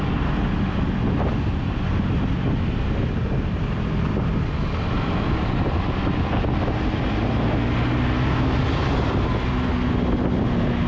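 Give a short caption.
Motorbike engine running on the move, its pitch rising and falling with the throttle, under a rushing haze of wind and road noise.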